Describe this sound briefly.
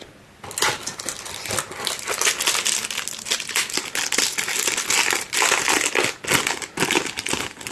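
Foil wrapper of a Topps Match Attax trading-card booster pack crinkling and tearing as it is ripped open by hand.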